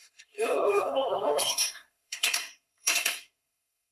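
Two sharp metal clinks about two-thirds of a second apart, from tools and parts being handled on the bare aluminium crankcase of a Suzuki Satria 120 motorcycle engine under assembly. They come after a drawn-out vocal sound of about a second.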